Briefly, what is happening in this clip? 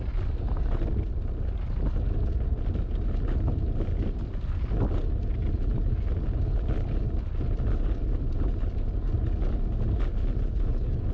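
Wind buffeting the microphone of a camera mounted on a moving fixed-gear bicycle, a steady low rumble, mixed with the tyres running over brick and hexagonal pavers and scattered light knocks from bumps in the paving.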